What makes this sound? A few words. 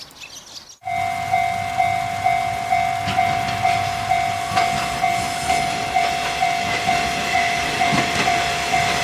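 train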